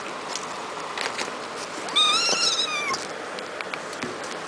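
A six-week-old kitten gives one high-pitched meow about one and a half seconds in, lasting about a second, rising and then falling in pitch. A few faint clicks and scuffs from the kittens' play on the gravel floor are heard around it.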